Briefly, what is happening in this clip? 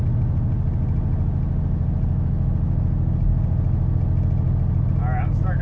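Semi truck's diesel engine running steadily at highway speed, heard from inside the cab as a loud, even low drone.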